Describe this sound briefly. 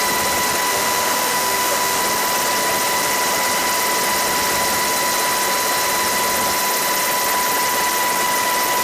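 Inside the cabin of a US Coast Guard MH-60 Jayhawk helicopter in flight: loud, steady engine and rotor noise with a constant high whine running through it.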